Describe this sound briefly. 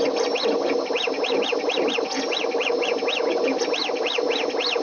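Stepper motors of a hobby CNC machine chirping and whining in rapid short tones as they drive a diode laser module back and forth along engraved letter outlines, with a steady high thin tone underneath.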